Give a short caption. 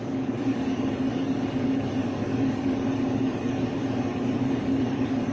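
Ship's machinery running with a steady, unchanging low hum.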